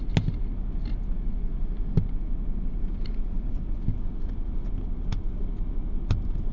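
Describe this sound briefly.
Scattered plastic clicks and knocks.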